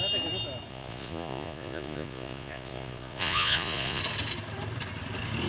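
People talking among themselves, with a steady low hum underneath; a hiss comes in about halfway through.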